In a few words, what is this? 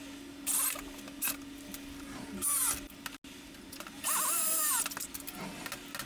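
power drill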